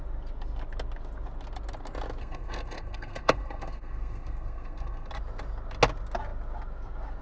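Plastic center-console trim of a 2009 Toyota Corolla being pried loose by hand: small rattles and clicks as it is wiggled. Two sharp snaps, about three and a half and six seconds in, are the trim's retaining clips popping free. A steady low hum runs underneath.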